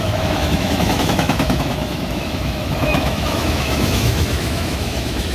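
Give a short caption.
Norfolk Southern freight train of autorack cars rolling past at speed, a steady rumble of wheels on the rails with a thin steady tone above it.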